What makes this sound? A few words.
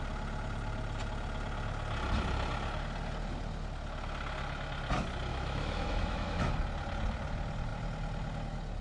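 tractor engine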